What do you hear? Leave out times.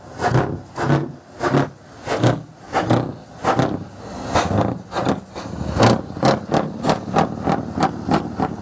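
Scania R620 V8 truck engine through its side exhaust pipe.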